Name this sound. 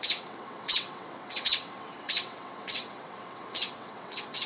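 robin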